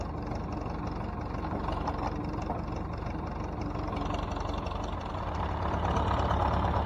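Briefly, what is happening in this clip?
Ursus C330M tractor's two-cylinder diesel engine running steadily at low revs.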